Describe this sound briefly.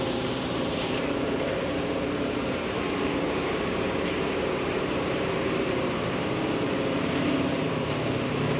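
Coal washery machinery running: a loud, steady industrial drone with several steady hums under a dense rushing noise.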